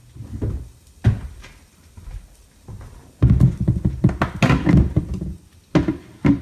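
Scattered knocks and thumps, then a louder run of bumping and rubbing handling noise from about three and a half to five and a half seconds in, followed by two more knocks near the end.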